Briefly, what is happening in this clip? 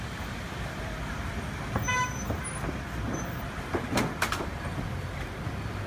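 Busy street traffic with a couple of short car-horn toots.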